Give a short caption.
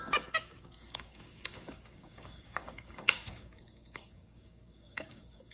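Fresh green beans being snapped and trimmed by hand over a stainless steel bowl.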